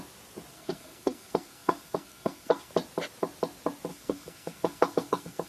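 A run of sharp knocks, roughly three or four a second at uneven spacing, coming faster near the end.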